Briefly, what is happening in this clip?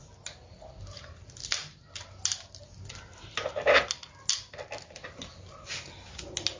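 Plastic clips on an Asus Z008D smartphone's rear frame clicking and snapping as a metal pry tool works them loose, with the tool scraping and tapping on the plastic.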